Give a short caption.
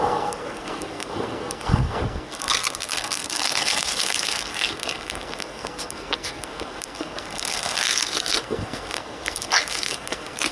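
Close-up mouth sounds of someone eating a raw napa cabbage leaf wrap with rice.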